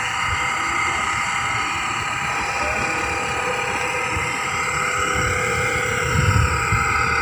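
Steady mechanical hum: several constant tones over a low rumble, unchanging throughout, with no separate event standing out.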